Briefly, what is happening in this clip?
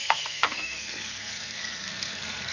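Handheld corded circular saw cutting a wooden board.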